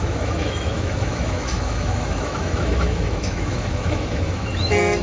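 Street traffic with engines running in a steady low rumble, and a short horn beep about five seconds in.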